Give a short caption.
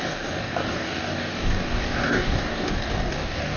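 4WD vehicle engine running at low speed as it crawls down a rough, narrow track, with scattered knocks and clunks.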